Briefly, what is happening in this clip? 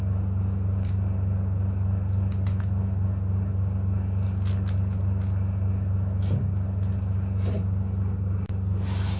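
A steady low hum runs throughout.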